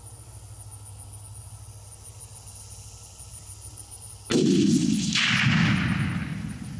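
A 6.5 Creedmoor rifle shot: one sharp, loud crack near the end, a second crack just under a second later, then a rumbling echo that dies away over about two seconds. The hunters take the second sound for the bullet hitting the hog.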